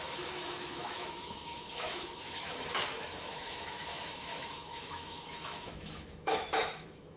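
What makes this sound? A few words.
water tap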